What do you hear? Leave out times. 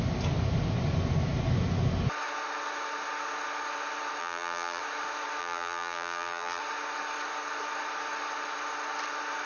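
Steady mechanical running noise of an HVAC unit.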